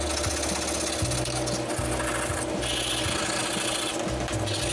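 A small blade scraping rust and grime off the handle of an old breast drill, steel on steel in quick repeated strokes, with a couple of brief pauses.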